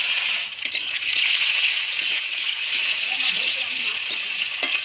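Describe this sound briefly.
Hot ghee sizzling in a pan with whole spices, cashews and raisins frying.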